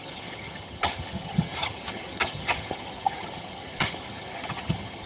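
Machete chopping into the husk of a fresh green coconut to open it: five sharp strikes, roughly one every second and a half, with a few lighter knocks between them.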